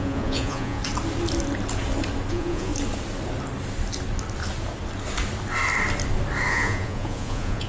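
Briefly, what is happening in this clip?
Close-up wet chewing and mouth smacks of someone eating rice and curry by hand, with many small clicks.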